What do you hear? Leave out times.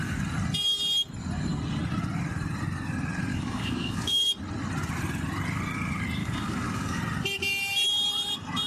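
Dense stop-and-go street traffic with motorcycle and engine rumble, and vehicle horns honking.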